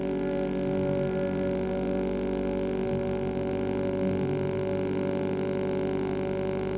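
Orchestra holding a soft, steady sustained chord after the aria's final sung phrase.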